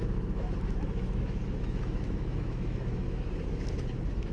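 Wind buffeting the microphone of a head-mounted action camera, a loud low rumble, over paddles splashing as a canoe is paddled along.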